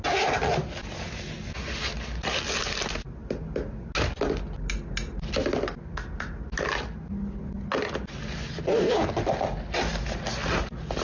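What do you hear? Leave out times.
Handling noises from packing small items into fabric travel pouches: irregular scraping and rustling of fabric and plastic, with light clicks and knocks.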